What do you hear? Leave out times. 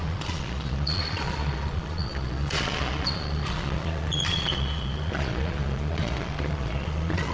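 Badminton rally.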